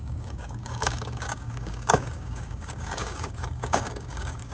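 Red plastic mesh netting crackling and rustling as fingers press and pull at it, with a few sharp clicks, the loudest about two seconds in. A low steady rumble runs underneath.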